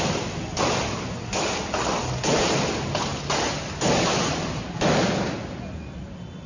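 Gunfire in a shootout: about nine shots at irregular spacing over some five seconds, each followed by a ringing echo, then the firing stops.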